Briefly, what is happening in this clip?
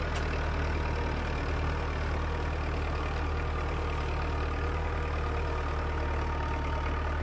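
IMT 565 tractor's diesel engine running steadily under load while pulling a plough, with a thin steady whine over the deep engine note.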